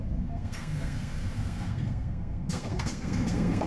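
Berlin U-Bahn A3L71 train, heard from on board: a steady low rumble, with a rush of air hiss from about a second in, then a run of sharp clicks and clattering in the last second or so.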